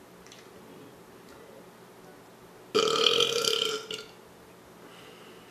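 A man's deliberate, loud burp, forced on purpose as a 'biggest burp' attempt. It starts abruptly about two and a half seconds in and lasts just over a second.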